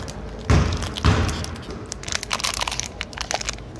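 A basketball thudding twice on a hard indoor court, about half a second apart, followed by a run of faint clicks and scuffs.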